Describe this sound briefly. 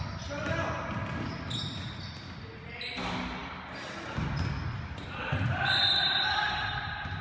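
A basketball bouncing on a hardwood gym floor during play, with voices calling out over the game at several points, in a gymnasium.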